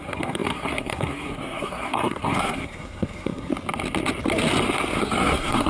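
Wind buffeting a GoPro's microphone as the camera swings on a kite line, with many irregular knocks and rattles of the camera case.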